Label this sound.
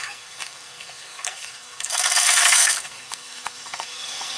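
sewing machine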